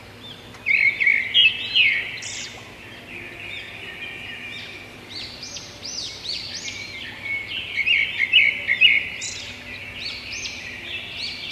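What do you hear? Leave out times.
Birdsong.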